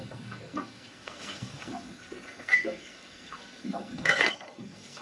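Cooking utensils and gear knocking and clinking as they are handled, with a short metallic ring about three seconds in and a louder clatter a little after four seconds.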